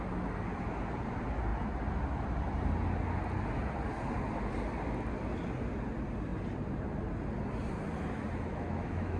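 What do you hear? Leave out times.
Steady road traffic noise from a busy multi-lane city road, cars running past in a continuous wash of tyre and engine sound.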